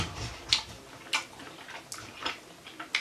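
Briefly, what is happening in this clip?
Close-up chewing of a caramel crunch brownie protein bar with crunchy bits: irregular soft crunches and wet mouth clicks.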